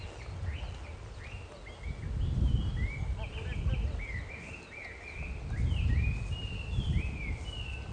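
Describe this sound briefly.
Outdoor birdsong.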